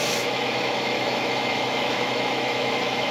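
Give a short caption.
A steady machine hum under continuous rubbing and scraping.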